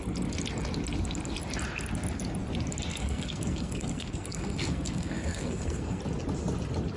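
Water dripping and trickling in a plastic rain gutter just after it has been hosed out: faint, scattered drips over a low steady rumble.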